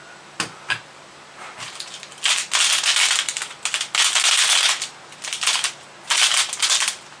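X-Man Bell magnetic pyraminx being turned fast by hand: rapid runs of plastic clicking and clacking in several quick bursts with short pauses between them, ending in a single sharp knock near the end.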